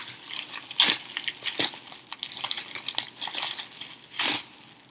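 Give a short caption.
Clear plastic bubble wrap rustling and crinkling as it is pulled off and unwrapped from a packed object, with several sharper crackles.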